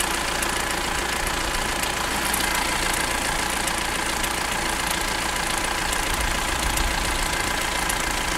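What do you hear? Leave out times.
Diesel engine of a Manitou MLT 625 telehandler idling steadily.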